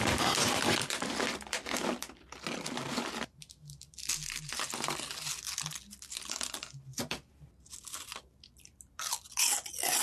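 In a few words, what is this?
chewing snacks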